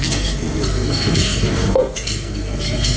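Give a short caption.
Light clatter of dishes and cutlery.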